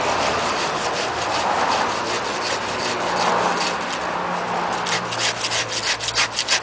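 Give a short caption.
Hand saw cutting through a deer's leg, the blade rasping back and forth through hide and bone.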